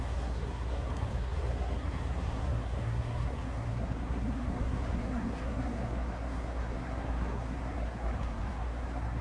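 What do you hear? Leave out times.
Steady city traffic noise: cars running on a busy street, a constant low rumble with no single vehicle standing out.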